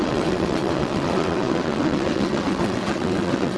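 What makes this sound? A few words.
freight train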